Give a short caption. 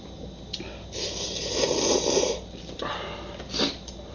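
A person slurping instant ramen noodles and broth from a bowl held to the mouth, with four long loud slurps.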